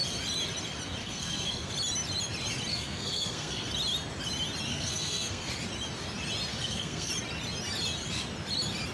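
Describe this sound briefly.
Recorded lorikeets chirping and calling over a steady wash of sea waves.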